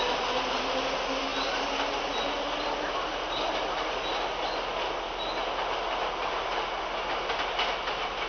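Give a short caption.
London Underground D stock electric train pulling away from the platform. Its traction motors whine, slowly rising in pitch as it accelerates, and its wheels click over the rail joints. The sound grows fainter as it draws away.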